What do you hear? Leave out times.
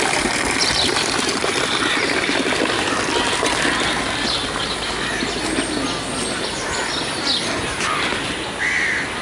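Crows cawing.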